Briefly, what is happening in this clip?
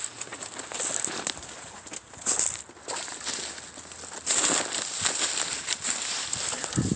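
Footsteps crunching and shuffling through dry fallen leaves and twigs, with brush rustling, in irregular bursts.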